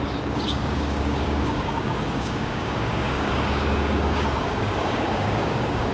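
A steady low background hum, with a few short, faint high chirps in the first second.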